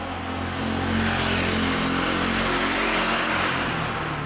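A motor vehicle driving past: the engine's hum and the road noise swell to a peak about halfway through, then fade.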